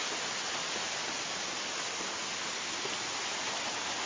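A small waterfall rushing: a steady, even hiss of falling water.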